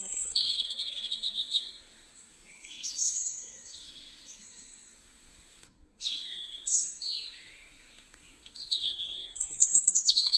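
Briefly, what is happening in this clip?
Birds calling.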